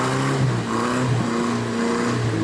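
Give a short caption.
Off-road 4x4 engine revving hard under load, its pitch repeatedly rising and dropping as the vehicle pushes through deep mud.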